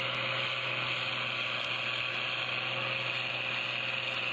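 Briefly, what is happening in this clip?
International Harvester farm tractor engine running steadily under load while pulling a moldboard plow, a constant drone with no change in pitch.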